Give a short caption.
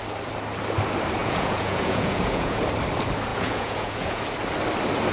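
Small waves of a calm sea washing on the shore, the surf noise swelling and fading in slow surges.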